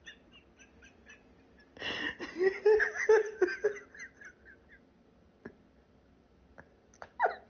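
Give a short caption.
A person laughing in three bouts of short repeated pulses that trail off.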